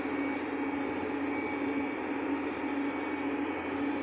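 Tractor diesel engine running steadily under way, heard from inside the cab: an unbroken drone with one constant hum in it.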